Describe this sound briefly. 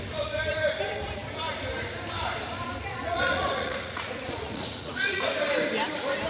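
Basketball bouncing on a hardwood gym floor during play, with players' and onlookers' voices calling out, all echoing in the large hall.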